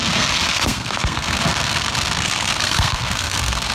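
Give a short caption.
Fireworks display at close range.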